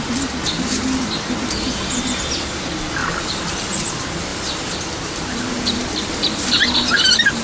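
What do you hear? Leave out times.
Small birds chirping in quick runs of short, high notes that come and go, over the soft rustle and crackle of dry palm-leaf strips being woven by hand.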